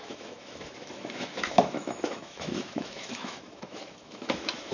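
A cardboard box being handled and opened: scattered scrapes, rustles and light knocks of cardboard, the sharpest knock about two seconds in and another near the end.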